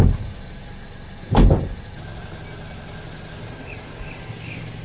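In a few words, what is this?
car door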